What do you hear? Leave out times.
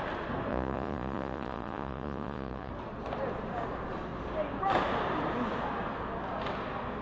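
Ice hockey play heard from the stands: a steady murmur of voices with several sharp clacks of sticks and puck striking.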